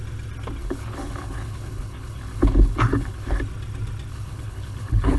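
Glider cockpit noise at the start of an aerotow ground run on grass: a steady low rumble with several knocks and thumps as the airframe jolts over the ground. It cuts off suddenly near the end.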